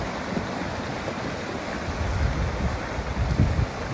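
Flash-flood torrent of rushing, churning floodwater: a steady, full noise of moving water, with irregular low rumbling in the second half.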